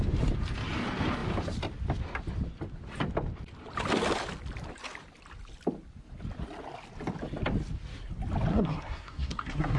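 Canoe being paddled in moving water: paddle strokes and splashing, with a few short knocks on the hull. Wind rumbles on the microphone throughout, easing for a moment in the middle.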